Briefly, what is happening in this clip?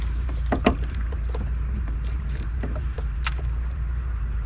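Hobie Pro Angler 14 kayak under way.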